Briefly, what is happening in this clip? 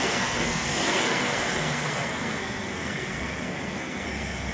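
Steady rushing hiss of workshop background noise.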